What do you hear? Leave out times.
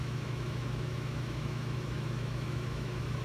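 Steady low background hum with no other distinct sound.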